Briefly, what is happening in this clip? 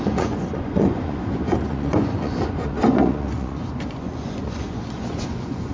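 Scattered light wooden knocks and rubbing as a long wooden piece of a 1984 Yamaha C3 grand piano's case is lifted off and set aside.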